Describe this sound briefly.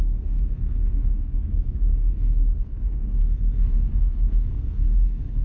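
Car cabin noise while driving on a wet road: a steady low rumble of engine and tyres, with faint scattered ticks above it.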